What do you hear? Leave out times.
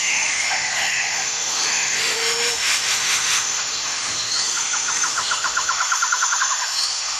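Forest ambience: a steady, high insect drone.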